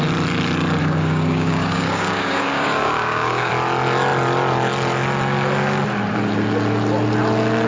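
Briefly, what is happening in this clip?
Chevrolet Corvette Sting Ray race car's V8 engine running under load through a corner, holding a steady note.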